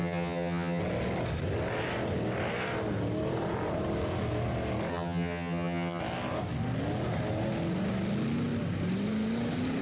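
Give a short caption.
Square-body Chevy mega mud truck's engine revving hard, its pitch climbing and dropping again and again as the tyres churn through a mud bog, with the hiss and splatter of flung mud and water throughout.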